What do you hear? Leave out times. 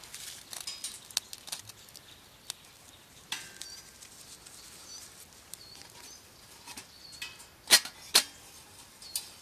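Small wood-shaving and twig fire crackling in a folding metal twig stove, with scattered sharp snaps and pops.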